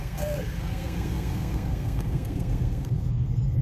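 Steady low rumble of a 4x4 pickup truck driving on a rough, potholed dirt road, heard from inside the cab, with a few faint knocks from the bumpy track.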